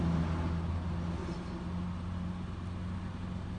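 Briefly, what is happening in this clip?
Steady low hum of an idling engine.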